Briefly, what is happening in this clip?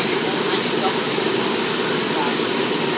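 Steady low-pitched background noise at an even level throughout, with no distinct calls or sudden sounds standing out.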